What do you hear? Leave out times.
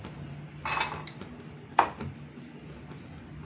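Wooden rolling pin rolling paratha dough on a granite countertop, with irregular knocks and clicks of the pin against the stone.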